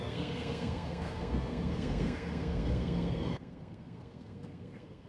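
Steady low mechanical rumble with a faint hum, which cuts off suddenly about three and a half seconds in, leaving a quieter background.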